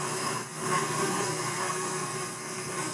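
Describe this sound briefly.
Stand mixer running steadily at a low speed, whisking egg whites until foamy.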